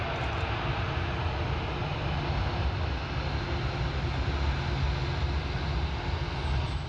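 Airbus A340-600's four Rolls-Royce Trent 500 jet engines running as the airliner rolls out on the runway after touchdown: a steady jet roar with a deep rumble underneath. It fades out quickly at the very end.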